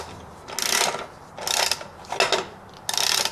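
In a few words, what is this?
ratchet wrench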